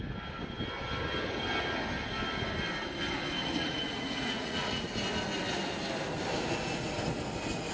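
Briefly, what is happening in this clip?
The two CFM56-5B turbofan engines of an Airbus A320 climbing out at takeoff power as the jet passes overhead.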